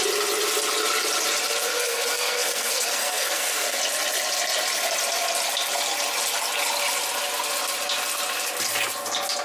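Tap water pouring steadily from a faucet into a glass vase, filling it; the stream cuts off near the end.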